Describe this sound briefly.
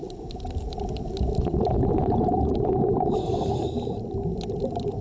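Underwater ambience.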